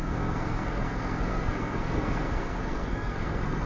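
Kawasaki Vulcan cruiser motorcycle's engine running steadily at road speed, with wind and road noise, heard from the rider's seat.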